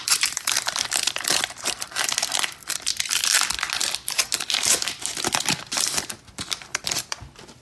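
Foil wrapper of a Pokémon Cosmic Eclipse booster pack being torn open and crumpled by hand: a dense run of crinkling that dies away about seven and a half seconds in.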